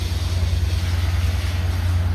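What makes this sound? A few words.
crossing bell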